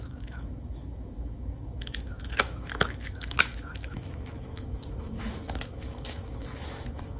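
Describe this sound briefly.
Norwich terrier chewing a bully stick, a dried beef chew.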